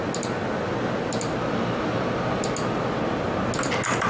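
Computer mouse clicking: a few single clicks spaced about a second apart, each a quick press-and-release pair, then a louder quick cluster of clicks near the end.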